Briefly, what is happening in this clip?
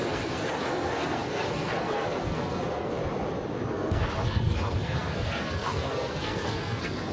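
Dassault/Dornier Alpha Jet twin Larzac turbofan engines running: a continuous jet rush with a faint high whine.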